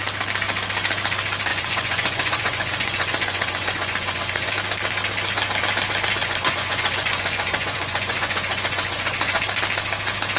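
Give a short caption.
Märklin toy steam donkey engine running at a steady speed: a rapid, even ticking of exhaust beats and valve clicks from its small cylinder, with an occasional louder click. It runs smoothly, its piston freshly packed with graphited yarn.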